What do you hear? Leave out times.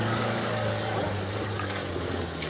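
Off-road 4x4's engine revving hard under load as it tries to climb a soft, loose dirt slope, its wheels churning the earth.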